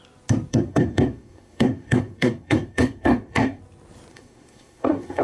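Tack hammer driving upholstery tacks through seat webbing into a wooden chair rail: a quick run of sharp taps, four, a short pause, then seven more at an even pace, and two more near the end.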